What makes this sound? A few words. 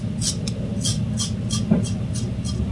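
safety razor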